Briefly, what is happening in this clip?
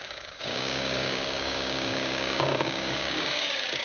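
Electric fillet knife running, its motor buzzing steadily as the blades cut the skin and red meat off a catfish fillet.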